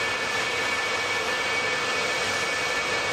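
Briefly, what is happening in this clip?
F-4EJ Phantom jets' twin J79 turbojet engines running at idle on the apron: a steady jet roar carrying a constant high whine.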